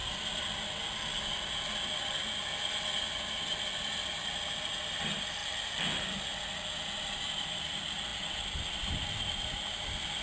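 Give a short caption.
GER Class Y14 0-6-0 steam locomotive standing with steam up, giving off a steady hiss, with low irregular rumbling underneath.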